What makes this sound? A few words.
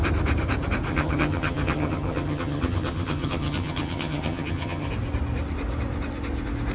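dog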